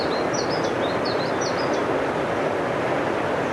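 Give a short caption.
Fast mountain river at high water running over rocks and rapids: a loud, steady rush of water.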